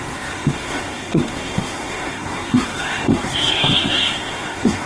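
Marker pen writing on paper: faint, irregular taps and light scratches as the letters are stroked out, with a brief soft scratch about three and a half seconds in.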